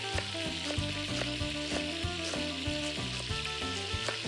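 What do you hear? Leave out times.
Pork ribs sizzling steadily as they brown in hot oil in a pot.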